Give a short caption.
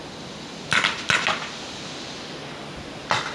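Paintball markers firing in short bursts of quick pops, with pauses between volleys and a few single shots.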